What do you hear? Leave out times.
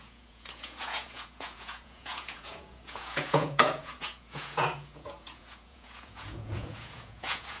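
Hand-tool work on wood: irregular knocks and clatter as tools, a clamp and boards are handled, with several short scraping, rubbing bursts of a tool working the wood.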